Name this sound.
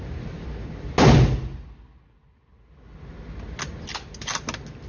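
rifle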